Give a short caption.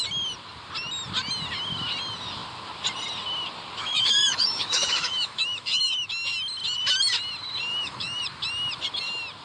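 A flock of seagulls calling: many short squawks overlapping one another, with busier clusters of calls several times over.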